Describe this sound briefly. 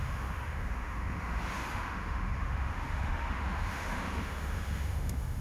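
Cabin noise inside a VW Golf Mk7 creeping along in queuing traffic.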